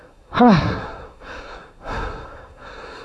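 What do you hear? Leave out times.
A person breathing hard in rapid, heavy breaths.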